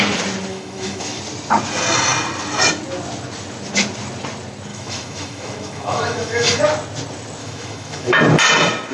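Indistinct talking in the room, with scattered light knocks and clinks of dishes and utensils and a louder burst near the end.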